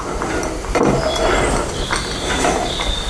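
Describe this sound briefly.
Shaken cold brew being poured from a steel cocktail shaker into a glass: a faint trickle of liquid.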